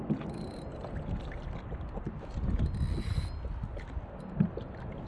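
Spinning reel being wound in two short bursts, bringing in a small hooked roach, over wind on the microphone and water lapping against the kayak.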